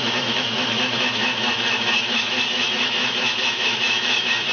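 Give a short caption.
A few clicks and knocks from handling the drill press's belt cover and pulleys.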